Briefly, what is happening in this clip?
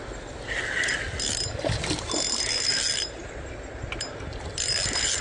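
Spinning reel being cranked in bursts of whirring and clicking while a hooked smallmouth bass is reeled in.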